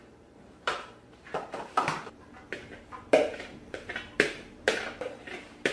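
A serving spoon knocking and scraping against a plastic mixing bowl and glass dishes as cooked ground meat is portioned out. After about a second of quiet, a string of sharp knocks comes irregularly, roughly two a second.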